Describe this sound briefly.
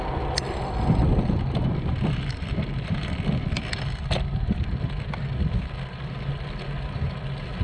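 Wind rumbling on the microphone and road noise from a bicycle being ridden.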